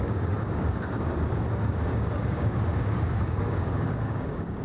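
Freight train of tank wagons passing close at speed: a steady, loud rumble and rush of wheels on rail.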